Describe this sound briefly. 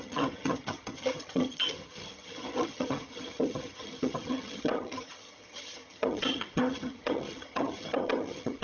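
Wooden rolling pin rolling dough back and forth on a wooden board, with rubbing and many quick irregular wooden knocks and clicks.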